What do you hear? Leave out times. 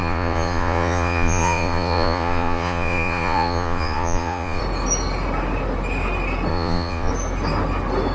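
Steel wheels of a shipyard's rail cradle squealing and grinding on its rails as it is hauled along, over a continuous low rumble.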